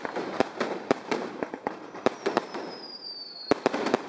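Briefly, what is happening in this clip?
Aerial fireworks shells bursting.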